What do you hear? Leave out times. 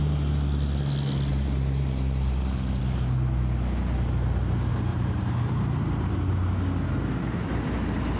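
An engine running steadily, a low even hum whose pitch shifts a little now and then.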